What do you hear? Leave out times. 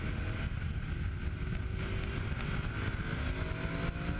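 Riding sound of a KTM adventure motorcycle's V-twin engine under a heavy wind rumble on the camera.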